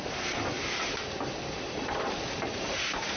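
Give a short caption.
LMS Stanier Black 5 4-6-0 steam locomotive and its coaches passing close by: a steady rushing noise with irregular sharp clicks and clanks of wheels and running gear on the track.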